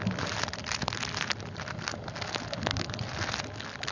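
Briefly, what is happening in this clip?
Dense underwater crackling and clicking, like rain on a surface, picked up through a camera sealed in a soft plastic waterproof bag, with a few low thumps.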